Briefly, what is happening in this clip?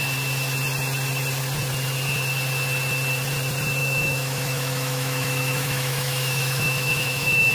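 Random orbital sander with a dust-extraction hose sanding an epoxy resin tabletop.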